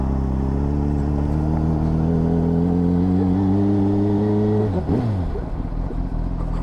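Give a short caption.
Motorcycle engine revving up.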